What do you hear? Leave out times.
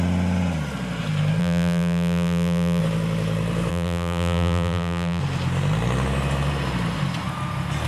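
Off-road buggy's engine working at part throttle with a few brief lifts off the throttle.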